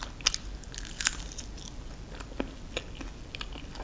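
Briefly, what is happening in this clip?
A person biting and chewing sauced fried chicken wings, with irregular sharp crunches.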